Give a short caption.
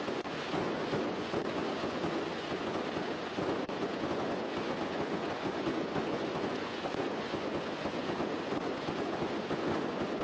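Fireworks going off.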